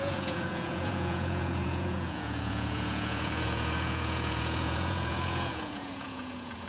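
Massey Ferguson 260 tractor's diesel engine running steadily under load as it pushes straw with its rear blade. About six seconds in it eases off, the level drops and its pitch falls.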